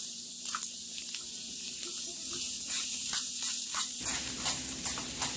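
Chicken wings sizzling in a small metal wok over a gas burner, with a steady hiss and a utensil clicking and scraping against the pan as they are stirred.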